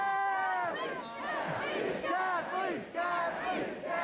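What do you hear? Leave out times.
Large concert audience cheering and screaming, full of short overlapping whoops.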